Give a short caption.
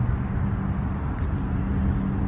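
Steady outdoor drone of road traffic, a low hum with an even hiss over it and slight swells, with faint high chirps now and then.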